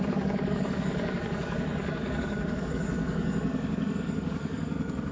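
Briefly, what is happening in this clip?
AH-64D Apache attack helicopter's twin turboshaft engines and rotor running: a loud, dense rush with a steady high whine.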